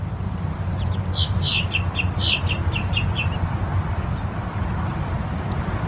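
Muscovy ducklings peeping: a quick run of about ten short, high peeps lasting about two seconds, starting just over half a second in. A steady low rumble runs underneath.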